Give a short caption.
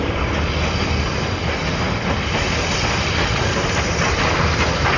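Baldwin 2-8-2 steam locomotive OP&E No. 19 moving with its passenger train: steam hissing and wheels clicking over the rails.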